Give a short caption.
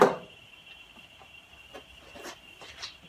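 Metal engine parts and a cordless drill being picked up and set down on a workbench: a handful of separate knocks and clunks.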